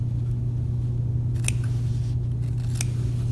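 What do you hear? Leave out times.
Small sewing scissors snipping through fabric, cutting the slit between the two welts of a double welt pocket.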